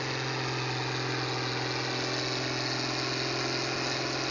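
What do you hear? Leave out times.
John Deere 4430's turbocharged six-cylinder diesel running flat out under the load of a pulling sled, holding a steady pitch.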